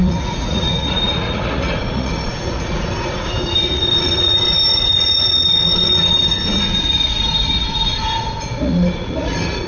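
Freight train of covered hopper wagons rolling past, wheels rumbling on the rails. From about three and a half seconds in, a high, steady squeal from the wheels rises over the rumble, then fades near the end.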